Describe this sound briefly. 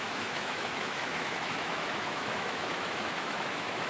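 Small rocky mountain stream rushing and splashing over rocks in a steady, unbroken rush of water.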